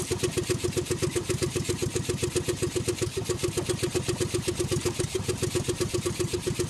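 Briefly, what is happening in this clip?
Small outrigger fishing boat's motor running steadily with a fast, even pulse, unchanging throughout.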